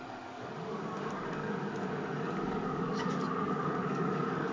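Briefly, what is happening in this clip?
Hot links sizzling over the open flame of a Pit Boss pellet grill, over the grill's steady fire-and-fan noise, with a few small crackles.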